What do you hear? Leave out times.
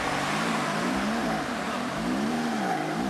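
Ferrari mid-engine V8 sports car revving in short throttle blips.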